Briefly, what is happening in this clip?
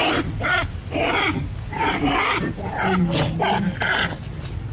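Long-tailed macaques calling during a scuffle.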